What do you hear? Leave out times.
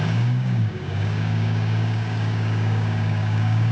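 Ram dually pickup's engine held at steady high revs while its rear wheels spin in loose sand.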